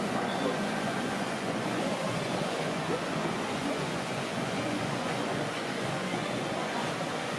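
Steady wash of splashing water from several swimmers racing butterfly in an indoor pool, with indistinct voices underneath.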